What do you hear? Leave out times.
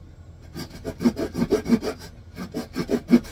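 Small hand saw cutting into a wooden stick in quick back-and-forth strokes.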